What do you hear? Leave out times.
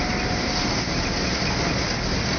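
Tractor-powered rice thresher running, a loud steady mechanical rattle and clatter with a faint whine, as sheaves of rice stalks are fed into it by hand. The sound shifts abruptly a few times.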